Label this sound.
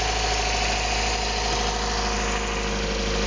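car engine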